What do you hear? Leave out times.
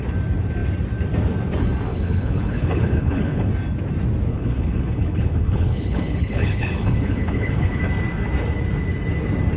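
Freight train of intermodal container cars rolling past a grade crossing: a steady rumble of wheels on rail.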